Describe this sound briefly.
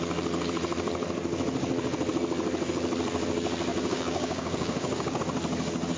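Two-bladed light helicopter coming in and hovering low close by, its rotor beating and engine running steadily.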